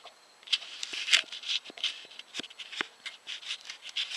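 Handling noise from a camcorder being held and repositioned: irregular rubbing, rustling and sharp clicks from hands on the camera body.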